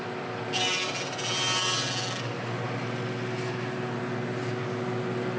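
Grizzly 8-inch jointer running, its cutterhead planing the edge of a long walnut board. There is a louder cutting hiss from about a second in until about two and a half seconds, then a steady machine hum as the board carries on across the beds.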